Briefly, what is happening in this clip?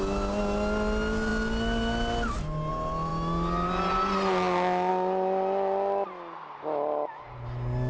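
Supercharged Mazda MX-5 Miata's four-cylinder engine being driven hard: the engine note climbs steadily under throttle and drops back several times as gears change.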